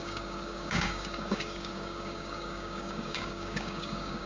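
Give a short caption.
Pot of beef broth simmering over a steady hum.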